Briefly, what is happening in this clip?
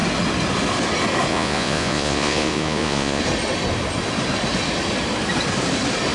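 Manifest freight train's cars rolling steadily past, wheels clicking over the rail joints with a continuous rattle.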